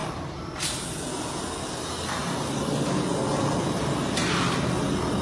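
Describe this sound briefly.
Handheld gas flame torch hissing steadily as its flame is played over wooden nesting planks.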